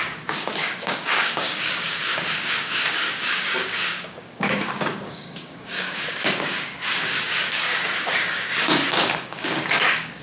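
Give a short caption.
Paper rustling and sliding, with scattered light taps as small plastic containers and Play-Doh tubs are set down on a tile floor.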